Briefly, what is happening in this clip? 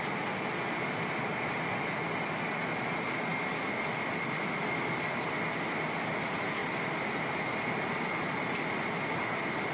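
Steady in-flight cabin noise inside a Boeing 777-300ER: an even rush of air and engine noise with a thin high whine running through it. A few faint clicks sound over it.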